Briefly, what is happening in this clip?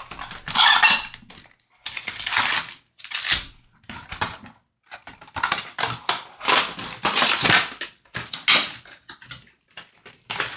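Trading-card packs and packaging being handled: irregular bursts of crinkling and rustling wrapper and cardboard with short pauses between.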